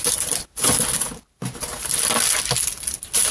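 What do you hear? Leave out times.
Crinkling and rustling of crafting materials being handled and rummaged through, in irregular bursts with short silent gaps between them.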